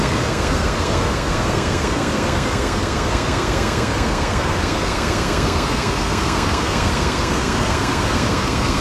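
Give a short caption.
Steady, loud rush of fast-flowing water from a river cascade or waterfall.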